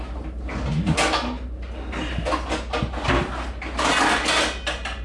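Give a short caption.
Rummaging through a kitchen cupboard.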